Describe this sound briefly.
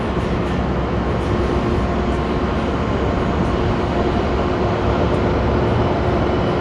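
Union Pacific freight train: the diesel locomotive draws near with a steady rumble that slowly grows louder.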